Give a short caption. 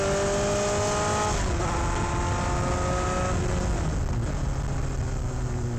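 Onboard sound of a Dallara Formula 3 car's Alfa Romeo four-cylinder engine accelerating hard.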